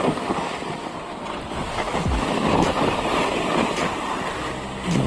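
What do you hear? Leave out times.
Skis scraping and hissing through turns on spring snow, the noise swelling with each turn, with wind buffeting the microphone.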